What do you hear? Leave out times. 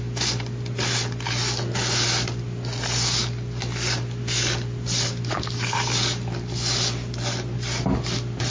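Dry, crumbly recycled soap being broken up between fingers and soap flakes being raked and stirred by hand, giving irregular crunches, crackles and rustles.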